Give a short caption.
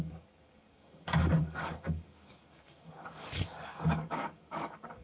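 Hands handling plastic plumbing parts: a short green plastic pipe is knocked and rubbed against a plastic fitting on a blue plastic drum and pushed into it. The sound is a scatter of light knocks and scrapes.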